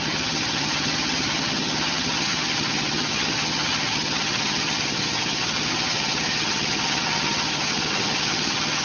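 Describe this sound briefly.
Engine-driven sawmill saw running steadily.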